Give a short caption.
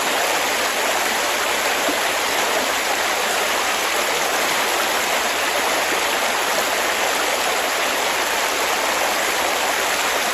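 Steady, soft sound of running water, like a small stream, unchanging throughout.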